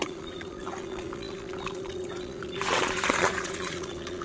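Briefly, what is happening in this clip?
Shallow water splashing and sloshing as a person wades through flooded ground.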